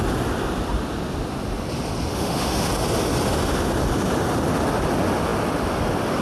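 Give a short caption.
Ocean waves breaking on a beach.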